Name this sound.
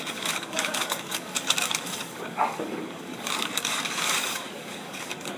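clatter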